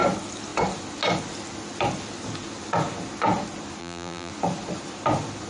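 Wooden spoon stirring in a pan, knocking sharply against it about eight times at uneven intervals, over the steady sizzle of garlic frying in melted butter.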